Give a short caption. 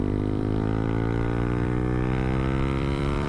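Yamaha R15M's 155 cc single-cylinder engine through an aftermarket SC Project full-system exhaust, accelerating hard.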